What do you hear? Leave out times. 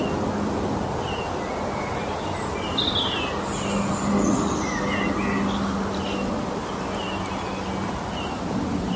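Songbirds chirping in many short calls.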